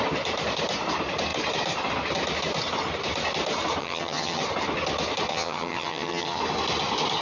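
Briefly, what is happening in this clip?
Freight train passing at full speed.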